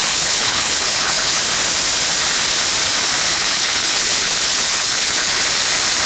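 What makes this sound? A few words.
welding arc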